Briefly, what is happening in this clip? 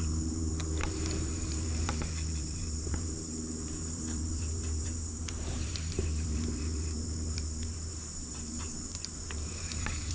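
Steady high-pitched chorus of insects over a low steady rumble.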